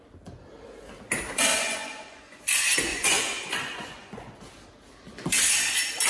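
Fencing foil blades clashing and beating against each other in ringing metallic clinks: a pair about a second in, two more a second or so later, then a quick series of clashes near the end.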